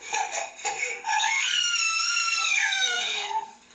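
An infant's high-pitched fussing cries, heard over a room's speakers: a few short calls, then about a second in one long wail that rises and then falls. It is the baby's protest at the book being taken from him.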